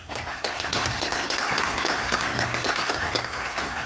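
Audience applauding: many hands clapping, building quickly at the start and tapering off near the end.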